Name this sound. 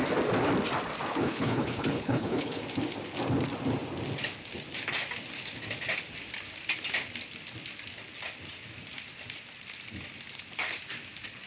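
hail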